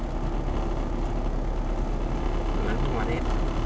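Steady low road and engine noise inside a moving car's cabin at about 50 km/h, with faint voices about three seconds in.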